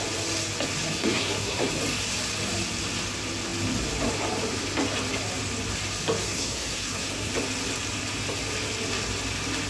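Wooden spatula stirring and scraping a thick, oily dried-fish masala in a nonstick frying pan, the oil sizzling steadily underneath. Short knocks of the spatula against the pan come now and then. The masala is being fried down until the oil separates.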